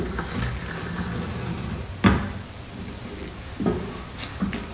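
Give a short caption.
Hard pieces being handled, knocking and clattering against each other and a surface, with scraping and rustling between several sharper knocks.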